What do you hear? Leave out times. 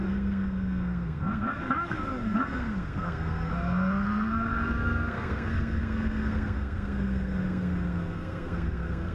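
Engine of a ridden vehicle running steadily.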